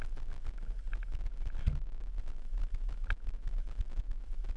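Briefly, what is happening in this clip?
Wind buffeting an action camera's microphone in a loud, steady rumble, with scattered crunches and clicks of boots and trekking poles in snow.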